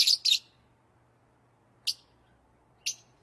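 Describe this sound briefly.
Lovebirds chirping: sharp, high single chirps broken by several fast runs of rapid chirps.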